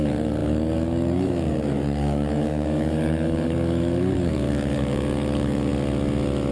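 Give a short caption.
Yamaha TTR-125's single-cylinder four-stroke engine revving hard from an onboard camera, its pitch climbing as it winds out and dropping back at each gear change or throttle lift, over and over through the lap.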